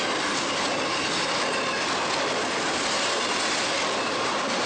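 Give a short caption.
Double-stack intermodal freight train rolling past at close range: loud, steady noise of steel wheels on the rails as the container cars go by.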